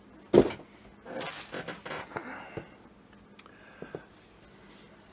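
A sharp knock about half a second in, then rustling and scraping as hands turn over a plastic fashion doll in its cloth outfit, ending in a few light clicks.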